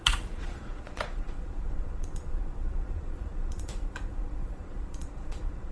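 Computer keyboard keys tapped a few at a time, scattered clicks spread through the few seconds, over a low steady hum.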